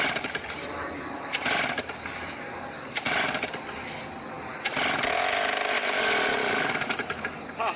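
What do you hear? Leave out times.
Two-stroke chainsaw being pull-started after long storage: a series of short bursts as the starter cord is pulled.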